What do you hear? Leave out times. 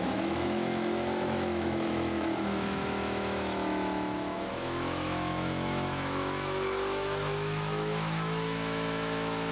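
Small-block Mopar V8 race engine running hard at high revs, its pitch climbing and shifting in several steps.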